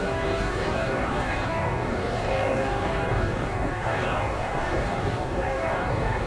Cannaregio, Venise, Italie - Church bells in Venice
Church Bells in Venice, Zoom H6